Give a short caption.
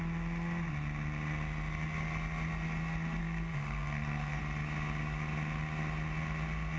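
Racing kart engine heard from on board, running hard at a steady high pitch for long stretches, with a few brief dips.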